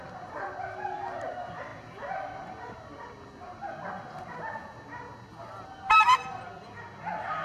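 A dog barks twice in quick succession, sharp and loud, about six seconds in, over a low background of voices.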